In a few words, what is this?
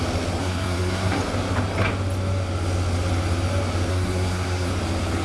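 excavator engine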